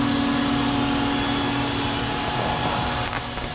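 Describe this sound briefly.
A steady mechanical hum with a strong even tone, dipping briefly a few times.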